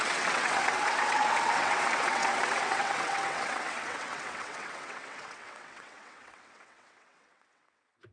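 Audience applauding in a concert hall, swelling at first and then fading away over several seconds.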